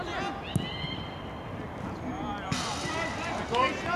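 Players' voices calling across a football pitch, faint and distant, with one sharp thud a little under a second in.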